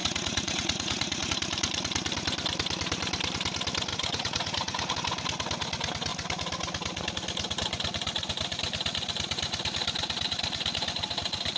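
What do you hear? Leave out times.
SD 20 hp Chinese diesel engine running steadily under load, driving a flat belt to a tube-well water pump.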